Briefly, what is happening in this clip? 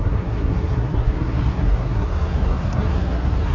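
Steady rushing roar of a fast-flowing mountain river, with a low rumble of wind on the microphone.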